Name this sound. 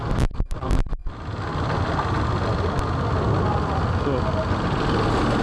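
vehicle engine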